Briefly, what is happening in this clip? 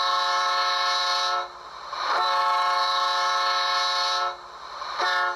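Fast Doppler horn sound from the ESU LokSound decoder of an HO scale Rapido F40PH-2D model locomotive, played through the model's onboard speaker. A multi-note diesel horn sounds two long blasts, a short one and another long one, the standard grade-crossing signal.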